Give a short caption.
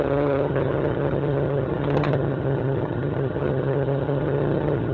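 Motorcycle engine under way.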